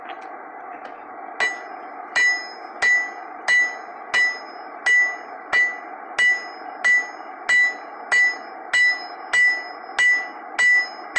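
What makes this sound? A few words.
hammer on anvil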